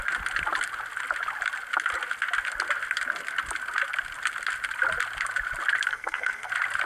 Kos, Greece, yachts pier underwater